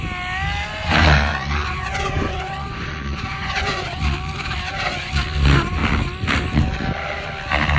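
SAB Goblin 700 electric RC helicopter flying 3D aerobatics: the whine of its motor and rotor rises and falls in pitch as it manoeuvres, with several heavy low surges along the way.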